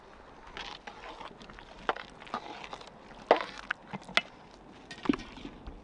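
Scattered light knocks and clicks, about eight of them, irregularly spaced, over a faint steady background hiss.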